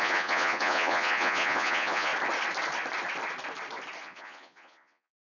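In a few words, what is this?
audience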